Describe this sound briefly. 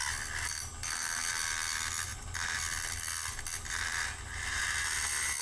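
Handheld rotary tool running at high speed, its small grinding bit shaving down the metal rivet post of a diecast car's base so the base will fit back smoothly. The grinding comes in several passes with short breaks.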